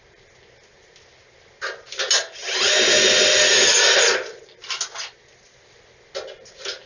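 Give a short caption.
Cordless drill-driver run in three short bursts driving screws into steel drywall profiles.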